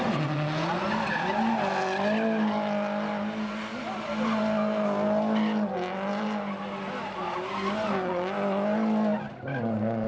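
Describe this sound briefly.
Subaru Impreza WRC's turbocharged flat-four boxer engine held at high revs as the car spins donuts, its tyres spinning and smoking on the tarmac.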